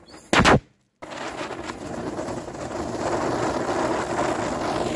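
A firecracker goes off with one sharp bang about half a second in; after a brief gap, a Diwali firework spraying sparks hisses and crackles continuously, swelling toward the end.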